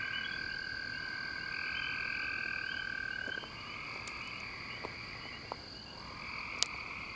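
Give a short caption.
A night chorus of several kinds of frogs calling at once.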